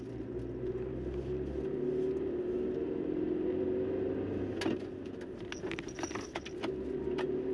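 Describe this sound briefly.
A vehicle engine running while driving.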